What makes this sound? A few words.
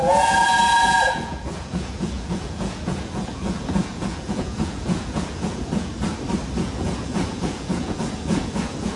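steam train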